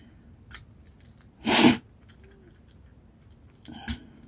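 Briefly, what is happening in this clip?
Small clear plastic diamond-painting drill pot and drill bags being handled: a few scattered light clicks and rustles.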